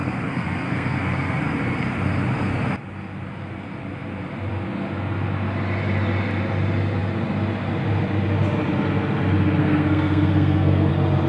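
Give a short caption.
Steady low rumble of an engine running.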